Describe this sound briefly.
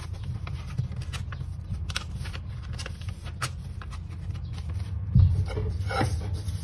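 A sheet of paper is handled at close range.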